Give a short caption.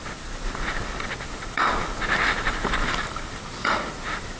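Light knocks, scrapes and rustling of gear being handled in an inflatable PVC boat.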